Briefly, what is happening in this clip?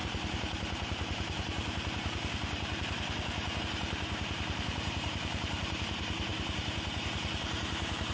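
Engine-driven portable sawmill running steadily with an even pulsing engine beat as a log is fed through the saw.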